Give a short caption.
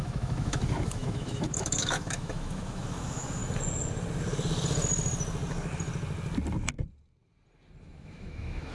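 Motorcycle engine running under way.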